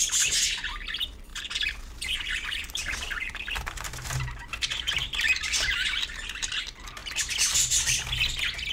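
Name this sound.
budgie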